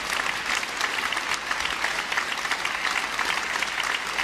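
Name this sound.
applause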